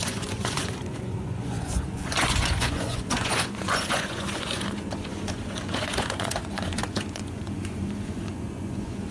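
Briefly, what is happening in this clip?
Plastic wrapping of firework packs crinkling and rustling as the packs are handled and shifted about in a cardboard box, in uneven spells with short pauses.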